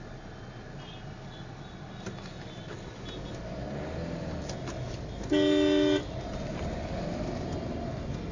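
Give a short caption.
Dense city traffic of motorcycles, auto-rickshaws and cars running with a steady low rumble.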